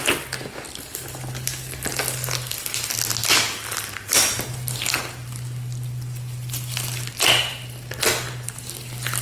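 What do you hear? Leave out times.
Slime being squished and stretched by hand, giving irregular sticky pops and crackles, some sharper than others.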